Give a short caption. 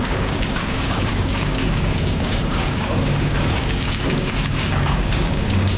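Tunnel boring machine cutterhead grinding through the last of the rock at breakthrough: a loud, steady grinding with a dense crackle of breaking and falling rock over a low machine hum.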